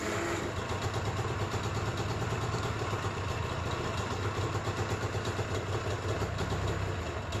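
Arctic Cat Pantera's 550cc two-stroke twin snowmobile engine running at a low, rough idle with a steady low pulsing beat. It runs rough because the idle speed is set too low, which the owner also puts down to bad gas.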